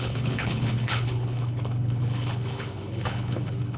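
Rustling and tearing of a small white packet being opened by hand, with scattered sharp crinkles and one louder snap about a second in, over a steady low hum.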